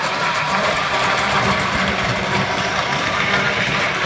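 Tyco HO-scale model train running steadily around a loop of track laid on a bare plywood board: the locomotive's small electric motor whirring and the wheels rattling on the rails.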